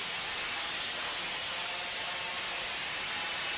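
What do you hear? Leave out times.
Several 50cc two-stroke youth motocross bikes running at high revs around the track, a loud, steady, buzzing engine noise.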